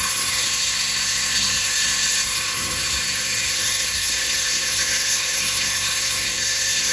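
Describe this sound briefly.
Podiatry electric nail drill running at a steady speed, its rotary burr grinding down thick toenails infected with fungus, a constant high whine with a gritty scraping.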